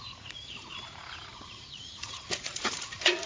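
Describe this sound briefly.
Handling of a cast net and the fish caught in it.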